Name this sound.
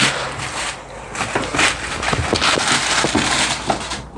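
plastic bag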